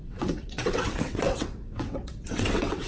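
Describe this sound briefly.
Aluminium drink cans knocking and clinking as they are picked up off a wooden table and set one by one into a soft-sided insulated lunch bag, with irregular knocks.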